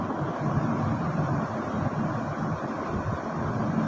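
Steady rushing background noise, an even hiss and rumble with no distinct events.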